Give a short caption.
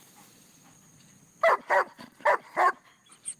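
German shepherd barking in play.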